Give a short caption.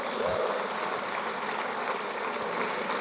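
Audience applauding.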